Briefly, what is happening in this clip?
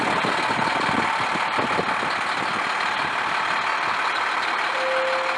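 Engine of a 2012 KME pumper fire engine running steadily at idle, up close.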